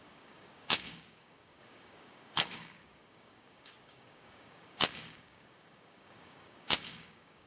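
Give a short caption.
A Benjamin Marauder .25 caliber precharged pneumatic air rifle firing pellets into a paper target.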